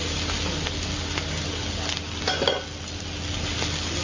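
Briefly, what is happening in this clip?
Kopchang (beef small intestine) sizzling and crackling on a tabletop barbecue grill, over a steady low hum.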